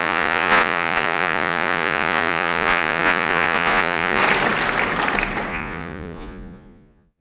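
Audience applauding, a dense even clapping that thins out and fades away to near silence near the end.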